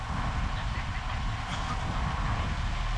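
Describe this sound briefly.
Steady low rumble of a moving vehicle, with a faint wavering whine over it.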